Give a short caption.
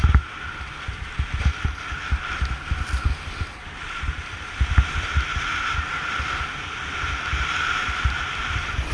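Wind buffeting the microphone of a body-mounted action camera in irregular low gusts, over the steady hiss and scrape of a snowboard sliding and carving on packed snow.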